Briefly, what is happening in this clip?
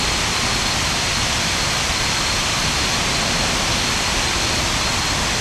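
Steady, even rushing noise of an outdoor night city ambience, with no distinct events.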